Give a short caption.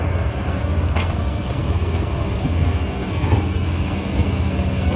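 Hitachi Zaxis 200 hydraulic excavators' diesel engines running steadily with a low drone while digging earth. Occasional short sharp knocks come from the machines at work.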